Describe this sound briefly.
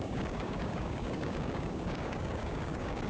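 Heavy wind buffeting a microphone held outside a moving express train, over the steady running rumble of the train at speed on the rails. The level stays even throughout.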